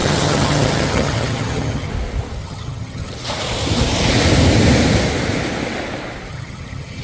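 Small sea waves washing in on a pebble beach, the surf swelling twice a few seconds apart.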